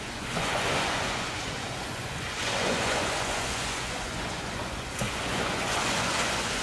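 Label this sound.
waves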